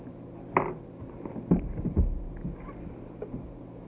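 Cardboard mystery box being opened and its contents handled: a few short knocks and rustles, with a low thump about two seconds in.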